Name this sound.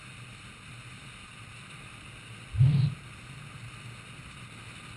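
wind noise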